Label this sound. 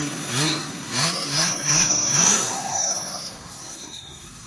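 turbocharger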